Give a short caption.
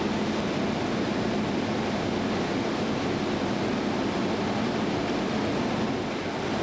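Steady, loud roar of woodworking-shop machinery running.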